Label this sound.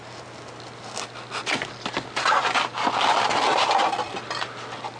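foam sheet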